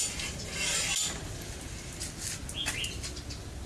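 Small bird chirping: two short sharp chirps in the first second or so, then a brief falling call about three seconds in, over a low steady background hum.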